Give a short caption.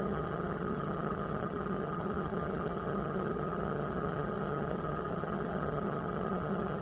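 Motorcycle engine running at a steady, unchanging pitch with no revving or gear changes.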